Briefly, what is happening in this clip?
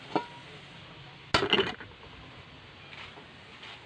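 Kitchenware clattering: a few light knocks, one leaving a short ringing note.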